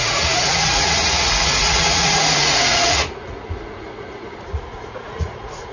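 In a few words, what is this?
cordless drill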